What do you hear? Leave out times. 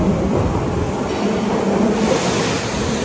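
Midosuji Line subway train rumbling through the underground station.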